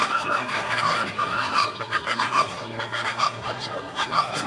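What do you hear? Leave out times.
A flock of flamingos calling, many honking, goose-like calls overlapping.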